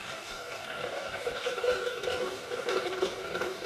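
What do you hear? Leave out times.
Water poured in a steady stream from a glass jug kettle into the stainless steel mixing bowl of a Thermomix TM5, filling it with water for steaming.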